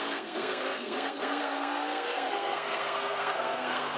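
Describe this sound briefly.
Drag-racing Datsun pickup launching at full throttle.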